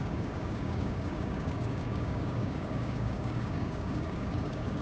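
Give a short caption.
Chicken afritada stew simmering in a pan, its tomato sauce bubbling and crackling in a steady hiss over a faint steady hum.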